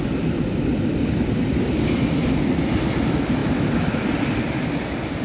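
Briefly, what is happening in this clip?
Ocean surf breaking and washing up the beach, with wind buffeting the microphone.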